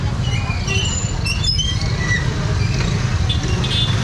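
Street noise: a steady low rumble with scattered short, high chirps and squeaks over it.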